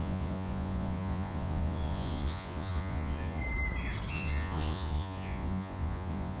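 Cloth hanging outdoors, moving in the wind, over a steady wind rumble, with short bird chirps about two seconds in and again around four seconds in.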